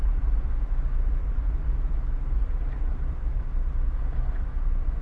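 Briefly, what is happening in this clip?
Car driving along a city road: a steady low rumble of road and engine noise.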